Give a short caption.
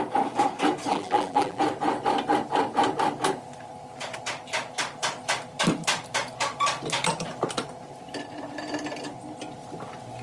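Woodworking tool noise.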